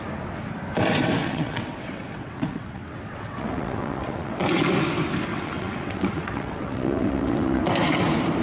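Three loud explosive bangs about three seconds apart, each trailing off in an echo. A steady low hum runs underneath in the second half.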